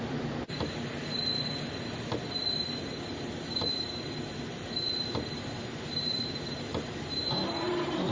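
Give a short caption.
Horizontal boring machine running a spot drill in a drill chuck against a steel block.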